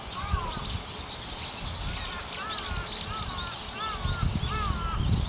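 Birds calling over and over, short arched calls coming several times a second, with a low wind rumble on the microphone that gusts louder about four seconds in.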